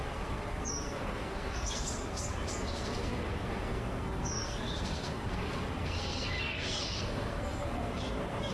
Binckhorst Mapping Project: Bontekoekade. 12-02-2011/15:37h - Binckhorst Mapping Project: Bontekoekade
The Binckhorst Mapping Project